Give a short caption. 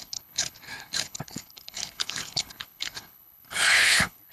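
Crunchy food being chewed with the mouth right up against the microphone: irregular crackling crunches and mouth clicks.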